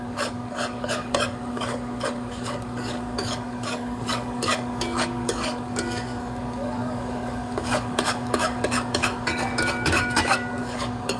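A utensil stirring and scraping in a pan of frying food, with many quick, irregular clicks against the pan over a light sizzle. A steady low hum runs underneath.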